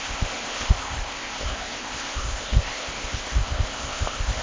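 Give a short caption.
Water rushing down a river rapids ride's channel, a steady hiss broken by short low thumps.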